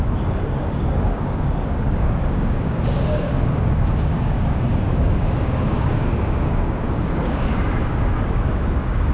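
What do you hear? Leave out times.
City street traffic heard while driving: a steady rumble of engines and tyres.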